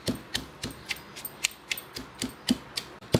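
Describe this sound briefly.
Hand-operated food chopper being worked over and over.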